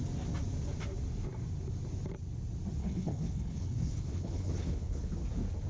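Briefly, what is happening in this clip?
Steady low rumble of an ETR 460 tilting train heard from inside the coach: wheels on rail and running gear as the train runs into a station platform, with a few brief knocks along the way.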